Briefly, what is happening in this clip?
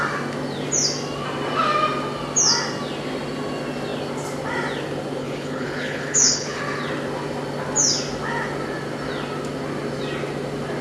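Birds calling.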